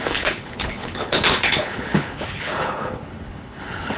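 A few light clicks and knocks of hard objects being handled, with a sharper clack about one and a half seconds in.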